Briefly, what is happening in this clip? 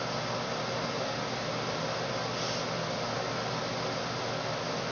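Steady whir of a bathroom exhaust fan, an even noise with a low hum that does not change.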